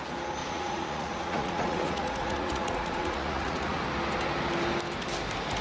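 Hydraulic excavator working: its diesel engine and hydraulics make a steady mechanical drone with a few held whining tones over a low rumble, and a couple of brief clanks.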